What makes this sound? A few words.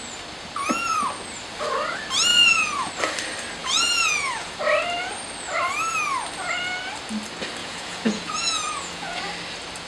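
kitten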